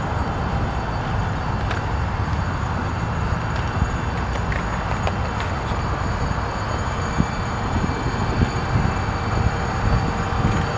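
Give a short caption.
GE ES44DC diesel-electric locomotive's twelve-cylinder GEVO engine running steadily while the locomotive stands, with a faint high ringing tone over the rumble.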